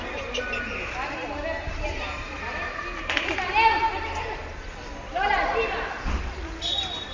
Colonia Juan XXIII, Alicante, Spain - (06 BI) School Playground
Binaural recording of a school playground at Colonia San Juan XXIII.
Recorded with Soundman OKM on Zoom H2n.